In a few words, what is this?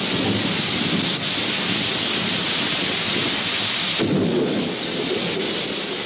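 thunderstorm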